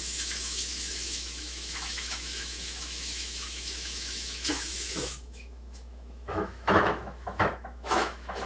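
Kitchen tap running as hands are washed under it, a steady hiss of water that is shut off about five seconds in. After it come a few short knocks and rustles.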